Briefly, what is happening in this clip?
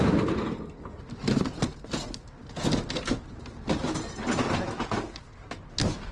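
Irregular knocks, scrapes and rattles of a wooden cabinet panel and a sheet-metal chassis being wrestled apart and lifted out by hand.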